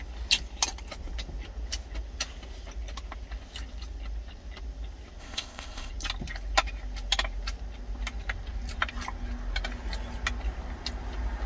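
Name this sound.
spoon on tin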